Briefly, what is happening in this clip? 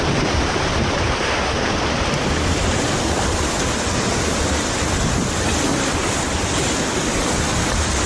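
Whitewater rapid rushing and churning loudly around an inflatable raft, with wind buffeting the microphone.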